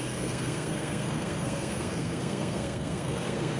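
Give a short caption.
Canadian Pacific freight train passing.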